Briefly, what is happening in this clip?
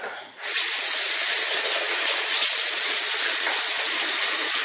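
Bathroom sink tap running steadily into the basin.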